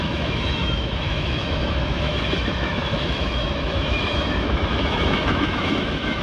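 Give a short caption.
Norfolk Southern freight train's cars rolling past close by: a steady rumble and clatter of steel wheels on the rails.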